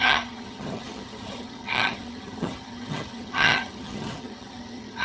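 Four short, sharp breathy exhalations about a second and a half apart, pushed out with karate techniques during a kata, with a few faint thuds of steps between them.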